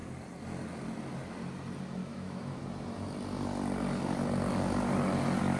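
Several quarter midget race cars with single-cylinder Briggs & Stratton Animal engines running at racing speed around a paved oval, making a steady engine drone. The drone grows louder from about four seconds in as the pack comes past.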